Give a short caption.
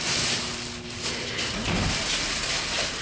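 Tissue paper rustling and crinkling as a small child pulls it out of a gift box.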